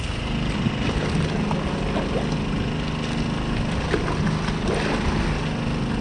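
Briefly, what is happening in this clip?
Steady low rumble of a purse-seine fishing boat's engine running, with a few short knocks as a net of mackerel is hauled aboard.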